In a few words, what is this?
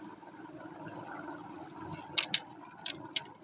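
clicks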